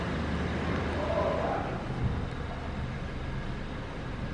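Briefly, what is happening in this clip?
Steady low hum and hiss inside the cabin of a 2015 Honda Vezel with its ignition on and dashboard lit.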